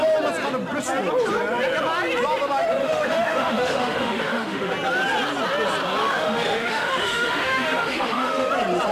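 Many voices talking over one another in a steady babble of chatter, with no single voice clear enough to make out.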